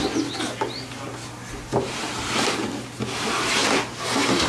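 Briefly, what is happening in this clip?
A person sitting cross-legged sliding and bumping down wooden stairs, the body dropping onto the treads in a series of irregular thumps.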